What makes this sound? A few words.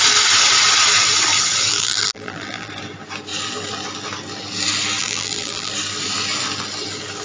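frying food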